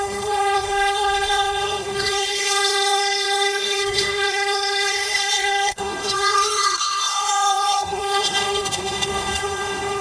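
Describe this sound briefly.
CNC router spindle whining at a steady high pitch as its bit carves a wooden column turned on the rotary fourth axis, with the noise of the cut wood underneath.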